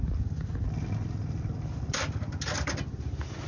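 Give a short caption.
Low, steady rumble of motocross bike engines running.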